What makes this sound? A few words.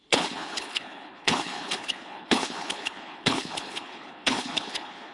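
shotgun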